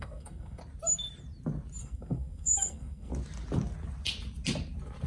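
Basset hound puppy giving a few short, high-pitched whimpers, with two sharp clicks a fraction of a second apart about three and a half seconds in.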